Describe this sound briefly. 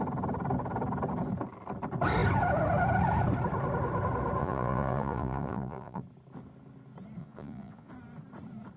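Traxxas Slash RC short-course truck driving on rough asphalt, heard from a camera mounted on it: electric motor and drivetrain whining, with tyre rush over the pavement. The whine shifts in pitch with speed.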